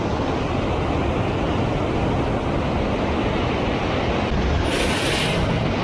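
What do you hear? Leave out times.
Sea surf washing against the shore rocks: a steady rushing noise.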